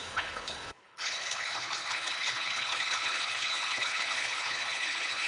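A few clicks, then an AGARO Grand hand blender's motor runs steadily with a whine, driving its whisk attachment to whip fresh cream. It cuts off abruptly near the end.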